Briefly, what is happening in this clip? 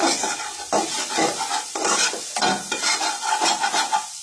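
Beaten eggs sizzling in butter in a metal frying pan.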